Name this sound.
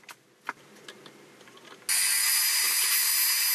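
milling machine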